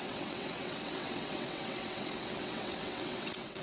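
Steady machine hum with a thin high whine held throughout. A single sharp click comes shortly before the end, after which the hum drops a little.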